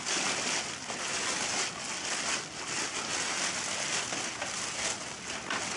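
Plastic packaging crinkling and rustling as a mobility scooter's front basket is pulled out of its wrapping, with a few sharp clicks and knocks of the basket against it.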